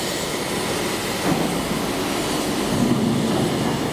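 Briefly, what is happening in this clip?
Four-roll CNC hydraulic plate rolling machine running, its rolls turning and bending a steel plate: a steady mechanical noise that swells a little now and then.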